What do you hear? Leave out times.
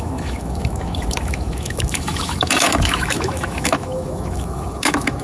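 Snails being picked by hand from shallow water among rice straw: light splashing and dribbling water.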